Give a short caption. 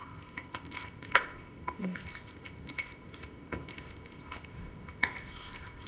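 A wooden spoon stirring a thick, creamy sauce in a ceramic baking dish: irregular short, wet clicks and squishes as the spoon works through the sauce and knocks against the dish.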